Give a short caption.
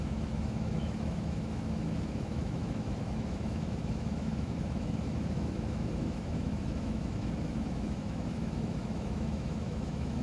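A vehicle engine idling: a steady low hum that holds even throughout.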